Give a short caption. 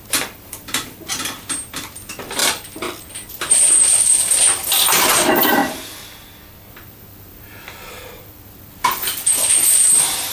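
Steel lifting chains hanging from a loaded barbell, clinking as the bench press moves. It starts as scattered single clinks.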